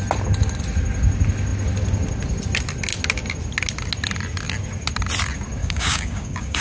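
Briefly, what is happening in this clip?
An aerosol spray paint can.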